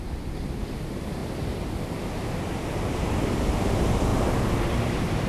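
Ocean surf washing over rocks: a steady rush of wave noise that swells louder through the middle.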